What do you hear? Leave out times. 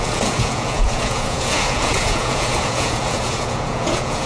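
Plastic wrapping being handled and pulled off a memory foam mattress, crinkling and rustling steadily, with sharper crackles here and there.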